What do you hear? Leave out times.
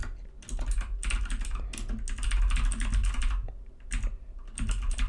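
Typing on a computer keyboard: quick runs of keystrokes.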